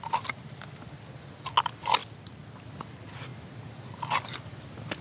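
Large kitchen knife cutting into a small shark on a wooden chopping block: short crunches and scrapes in three bunches, just after the start, around two seconds in and near the end.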